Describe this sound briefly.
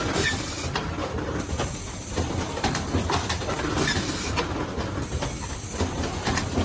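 An automatic box-forming machine running: a steady mechanical clatter with frequent short clicks and knocks from its moving heads and forming press.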